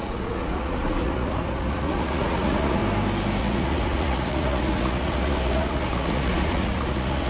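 Scania N230UD double-decker bus under way, heard from the upper deck: the five-cylinder diesel engine and drivetrain run with a steady low drone, and a faint whine rises in pitch twice as the bus pulls along.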